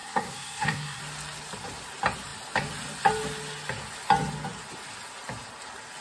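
Wooden spatula stirring diced tomato, onion and lemongrass in a sizzling coated wok, with sharp knocks and scrapes of the spatula against the pan roughly every half second. The knocks stop about two thirds of the way through, leaving a faint sizzle.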